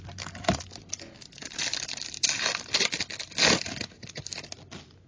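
A baseball card pack's wrapper being torn open and crinkled by hand, a dense rustling and crackling that dies away after about four seconds.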